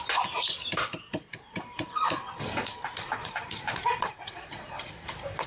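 A stone pestle knocking and grinding in a rough volcanic-stone mortar, pounding fresh turmeric into a paste, in quick repeated strokes about three a second.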